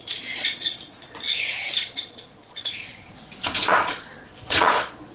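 A vegetable peeler rasps thin strips off a carrot in a few quick strokes. Then a chef's knife chops through the carrot strips onto a wooden board, three cuts about a second apart.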